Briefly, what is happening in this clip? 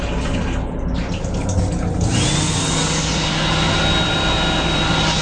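Water running from the sensor faucet into the sink of an M7 railcar restroom.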